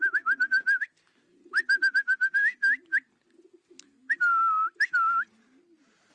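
Loud whistling in short warbling bursts, in three runs with a longer dipping note near the end, calling a homing pigeon in off the loft's landing board. Pigeons coo low underneath.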